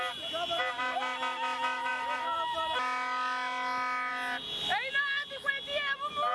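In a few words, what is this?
horn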